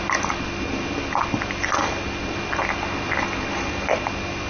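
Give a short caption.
Chow chow chewing and gnawing a small treat: quiet, irregular crunches and wet clicks of its teeth and jaws.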